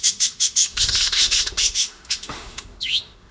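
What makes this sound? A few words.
budgerigar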